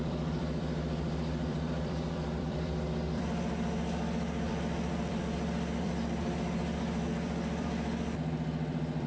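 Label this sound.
car engine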